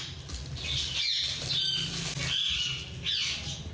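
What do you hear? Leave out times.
A plastic courier mailer being cut open by hand.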